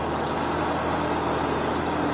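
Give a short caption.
Zetor Crystal 12145's six-cylinder diesel engine running steadily under load, pulling a cultivator through the soil.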